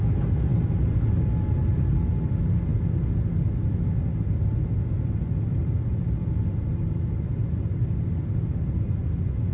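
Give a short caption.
Boeing 777-300ER's GE90-115B turbofan engines heard from the cabin, first as a steady rumble with a faint whine.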